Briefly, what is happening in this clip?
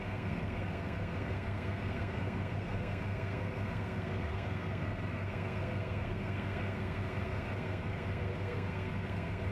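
Wakato Maru harbour ferry's engine running with a steady low drone, heard from the open bow.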